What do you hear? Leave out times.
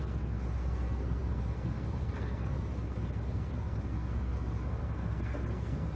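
Lobster boat under way: the engine's steady low drone, with wind and the rush of water over it.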